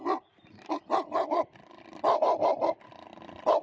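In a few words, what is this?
dog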